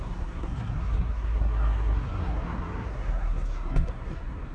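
Steady low rumble of motor-vehicle noise, with one sharp click about four seconds in.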